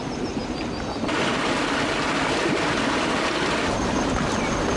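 Steady outdoor background hiss that gets a little louder just over a second in, with a faint thin high tone joining late on.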